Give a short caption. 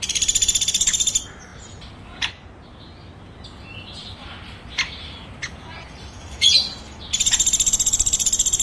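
Woodpecker calling.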